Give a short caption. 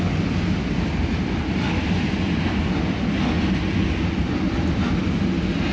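Freight train hauled by an electric locomotive passing through a station, its wagons' wheels rumbling steadily on the rails.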